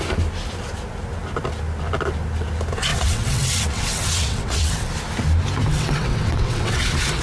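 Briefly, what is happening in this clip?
Hands handling a MacBook with a vinyl skin on its palm rest: rustling and scraping as they rub and press it.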